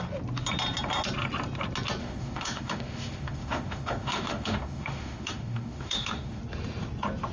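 Drum brake adjuster and shoe hardware being handled and fitted by hand: irregular, sharp metallic clicks and clinks of metal parts knocking together.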